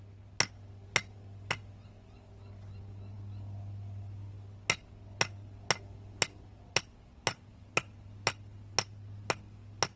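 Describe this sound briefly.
Steel spine of a Dawson Raider 5 knife hacking repeatedly at a concrete block.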